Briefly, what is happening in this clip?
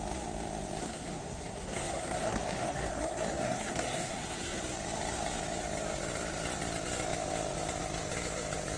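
Chainsaw engine running steadily at idle.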